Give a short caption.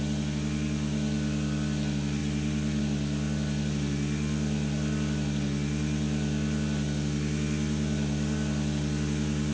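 An engine idling.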